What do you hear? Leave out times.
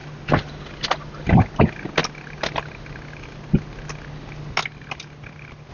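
Scattered sharp clicks and scrapes of a hand tool prying fabric tacks out of a wooden speaker frame.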